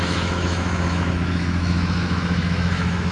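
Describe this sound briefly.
Arrows RC MiG-29 model jet's electric ducted fan whining in flight.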